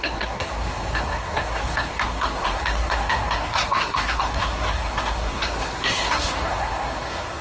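A run of quick, light clicks or ticks, irregular and up to several a second, thickest in the middle and stopping near the end.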